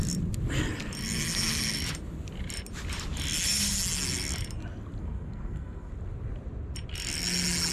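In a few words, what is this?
fishing reel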